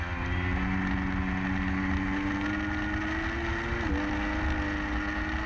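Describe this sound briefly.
Sport motorcycle engine at high revs, heard onboard at track speed. Its pitch steps down sharply and climbs again at each upshift.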